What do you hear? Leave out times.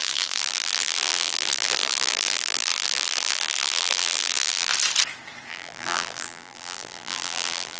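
Plastic packaging crinkling as it is handled and opened.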